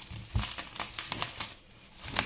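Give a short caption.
Plastic cling film crinkling and rustling as it is handled.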